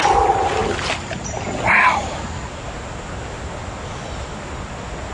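Shallow creek running over riffles, a steady rush of water, with a brief loud sound about one and a half seconds in.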